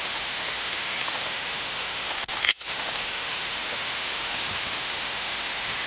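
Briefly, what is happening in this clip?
Steady rain falling on forest foliage: an even hiss with scattered drips ticking.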